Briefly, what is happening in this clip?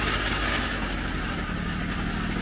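Chinese 80cc two-stroke bicycle-kit engine running steadily as the cargo trike is ridden, with wind and road noise.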